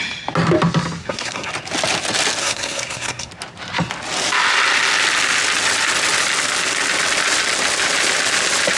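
Packaging crinkling and a few knocks as a Cap'n Crunch cereal box is handled. Then, about four and a half seconds in, a steady pour of dry cereal rattles into a bowl.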